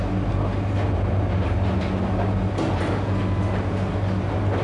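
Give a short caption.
Espresso Book Machine running as printed sheets are fed into the book block.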